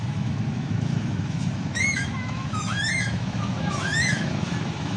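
Three short bird calls that rise and fall in pitch, about two, three and four seconds in, over a steady low rumble.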